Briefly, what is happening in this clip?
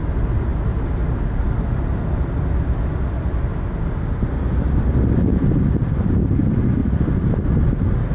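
A car driving along a highway, heard from inside the cabin.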